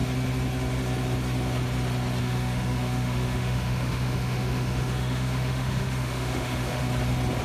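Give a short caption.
Go-kart engine running steadily while driving along a street, its pitch shifting a few times as the speed changes.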